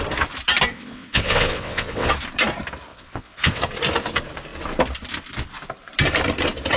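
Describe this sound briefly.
Stones knocking and scraping against one another, with footsteps on loose rock and gravel: an irregular run of sharp knocks and clicks.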